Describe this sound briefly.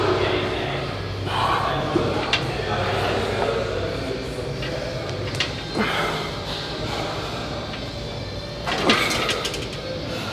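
A man breathing hard and grunting through pec deck reps, with knocks from the machine's weight stack.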